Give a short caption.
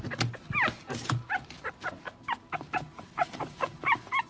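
Small long-haired puppy whimpering and yipping: a rapid string of short, high cries that bend in pitch, with small clicks among them.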